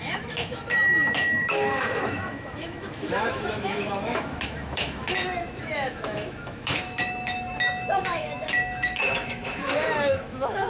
Łeba, Polen - Łeba - playing 'Speed-Hockey' on a rainy day
Łeba - playing 'Speed-Hockey' on a rainy day. [I used Olympus LS-11 for recording]